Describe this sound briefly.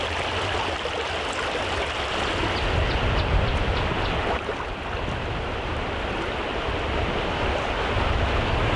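Shallow, rocky creek running over stones.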